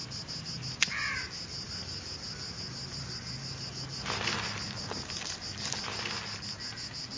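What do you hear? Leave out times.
Steady, rapidly pulsing chorus of crickets chirring, with a low pulsing drone beneath.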